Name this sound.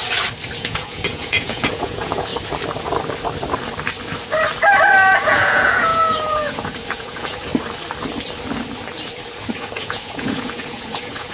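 rooster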